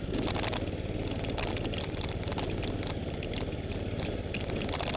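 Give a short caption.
Mini bike's small engine running hard while being ridden, close to the helmet microphone, with frequent short knocks over the engine.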